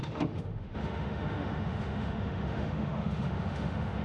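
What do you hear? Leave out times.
A few sharp clicks and knocks from a pickup truck's cab and door.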